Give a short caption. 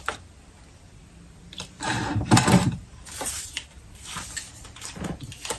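Small objects such as pens, pencils and cards being picked up and set down on a wooden side table.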